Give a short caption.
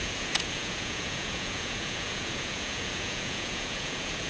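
Water pouring steadily over a low dam's spillway, a constant rushing hiss.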